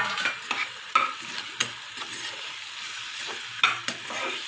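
Curry leaves, green chillies and dried red chillies sizzling in hot oil in an aluminium pressure cooker. The sizzle is loudest at the start, and a metal slotted spatula stirs them, clicking and scraping against the pot a few times.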